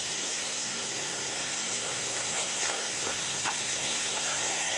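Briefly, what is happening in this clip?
Zip-line trolley running down the steel cable: a steady hiss that grows steadily louder as the rider approaches, with a faint whine that slowly falls in pitch.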